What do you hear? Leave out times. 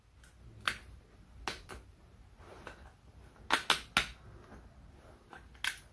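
Cutting pliers snapping and ripping small brass contacts off plastic stove switch housings.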